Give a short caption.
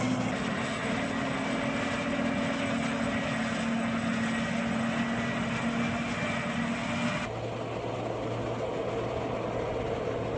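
Heavy diesel farm machinery, a forage harvester and tractors, running steadily while chopping maize. The low engine hum changes pitch abruptly several times as the scene switches between machines.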